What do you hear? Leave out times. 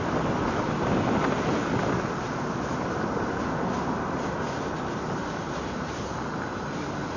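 Steady roar of road and engine noise from a moving minibus.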